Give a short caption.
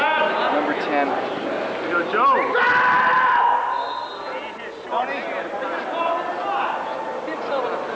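Wheelchair rugby play on a hardwood gym floor: the ball bouncing, wheelchair tyres squeaking briefly as players turn and push, and a couple of sharp knocks, under players' and spectators' voices.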